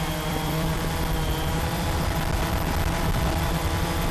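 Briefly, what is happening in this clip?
Cheerson CX-20 quadcopter's brushless motors and propellers running right beside the onboard camera: a loud steady whine over a heavy rumble of rotor wash on the microphone.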